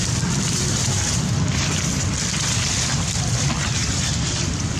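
Wind rumbling on the microphone, with crackling rustles of dry leaf litter as monkeys move over it.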